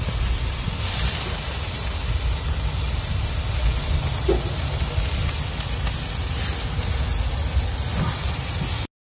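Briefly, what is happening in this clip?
Pork spider steaks sizzling on a charcoal grill grate, a steady frying hiss over a low rumble. A few sharp clicks come as metal tongs touch the grate and turn the meat.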